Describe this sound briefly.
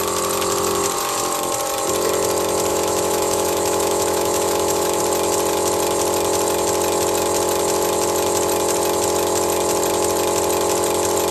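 Drive and running gear of a model Bavarian S 2/6 steam locomotive on a test run after repair, its driving wheels and rods spinning on a stand.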